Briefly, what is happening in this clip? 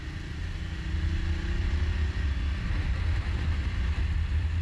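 2015 Ducati Multistrada's L-twin engine running under a heavy, steady wind rumble on the camera microphone while riding a winding road.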